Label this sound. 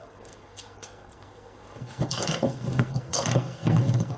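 mushrooms in bowl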